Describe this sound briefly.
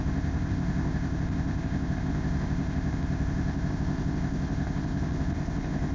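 Harley-Davidson V-twin engine idling cold through a Vance & Hines Pro Pipe 2-into-1 exhaust that has a year and 3,500 miles on it, running loud and steady.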